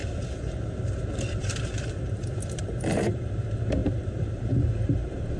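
Steady low hum of an idling car heard from inside the cabin, with a few short rustling and clinking handling noises; the loudest comes about halfway through.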